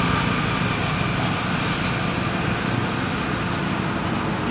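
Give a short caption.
A motor vehicle passing.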